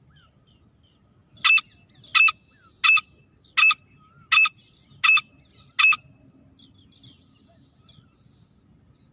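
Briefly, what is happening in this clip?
Female grey francolin calling.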